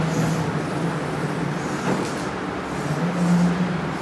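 Steady low hum of room noise, with a few short scraping strokes of chalk on a blackboard as lines are drawn.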